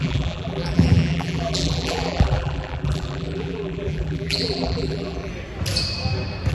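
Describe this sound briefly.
Basketball bouncing on a hardwood gym floor at irregular intervals, with a few short high squeaks and players' voices, all echoing in a large gym.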